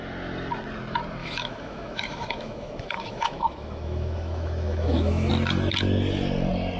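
Street noise with scattered light clicks and taps, then a motor scooter's engine passing close by from about three and a half seconds in, swelling and fading with a sharp click near the peak.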